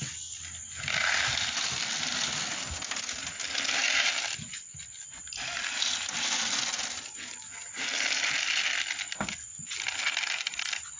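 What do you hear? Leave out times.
Cats chewing dry kibble, small crunches and clicks.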